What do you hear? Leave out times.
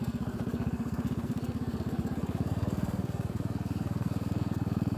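Small motorcycle engine running steadily while riding, with wind on the microphone.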